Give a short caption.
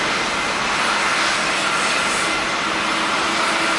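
Jet engines of a Boeing 767 airliner during its landing rollout.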